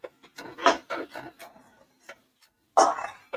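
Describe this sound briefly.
Metal spatula scraping and clinking against a kadai while stirring green peas into a thick masala gravy.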